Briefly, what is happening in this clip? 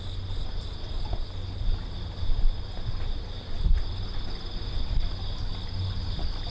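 Insects singing in two steady high tones.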